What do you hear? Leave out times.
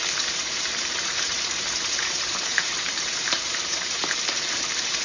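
Small whole fish sizzling steadily as they shallow-fry in oil in a nonstick pan.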